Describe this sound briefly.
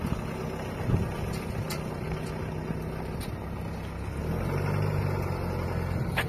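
Pickup truck engine running as the truck drives off slowly.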